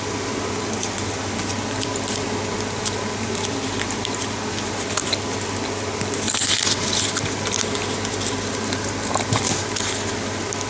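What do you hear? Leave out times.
A small foil gum wrapper being folded and creased between fingertips: faint scattered crinkles and clicks.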